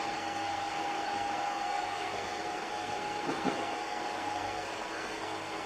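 Steady mechanical hum and hiss with a faint whine. A short knock comes right at the start, and two more come close together about three and a half seconds in.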